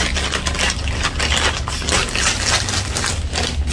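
Thin plastic Amazon poly mailer bag crinkling and rustling in irregular small crackles as it is handled and opened, with a sharper click about half a second in.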